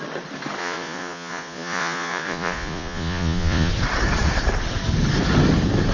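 Wind buffeting a helmet camera's microphone and skis hissing over packed snow on a downhill run. The low rumble and overall level grow about two and a half seconds in as speed picks up.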